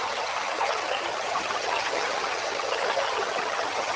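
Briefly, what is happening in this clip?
Creek water rushing steadily over rocks around a person wading through it barefoot.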